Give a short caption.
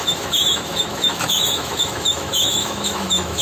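MAN CLA 26.280 concrete mixer truck's diesel engine running.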